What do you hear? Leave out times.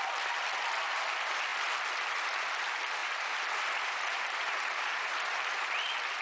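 Audience applauding.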